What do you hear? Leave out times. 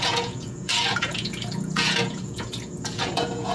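Crab in coconut-milk sauce being stirred in a cooking pot: several short bursts of liquid sloshing and clatter.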